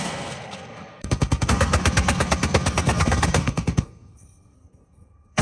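The fading roar of a rocket launch from a truck-mounted launcher. About a second in, a burst of rapid automatic cannon fire starts at about ten shots a second and lasts nearly three seconds, and near the end a single very loud cannon shot rings out.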